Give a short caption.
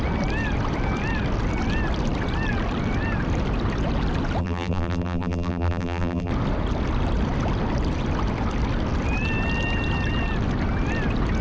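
Steady rushing water, like a stream, with a bird calling over it.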